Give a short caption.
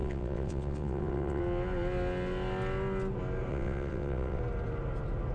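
Car engine heard from inside the cabin while lapping a circuit, its note rising under acceleration and dropping repeatedly at each lift or gear change.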